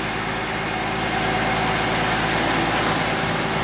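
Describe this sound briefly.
A heavy truck engine running steadily at idle, the Berliet military truck whose crane is taking the weight of the engine.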